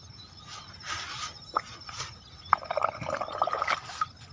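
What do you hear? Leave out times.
Hands working in the shallow muddy water of a rice-field ditch.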